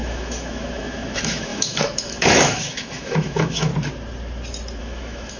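Scattered clicks and knocks of metal hand tools being handled: a refrigerant-pipe flaring tool's flare block and yoke, and a small tube cutter. There is one louder, longer noise about two and a half seconds in.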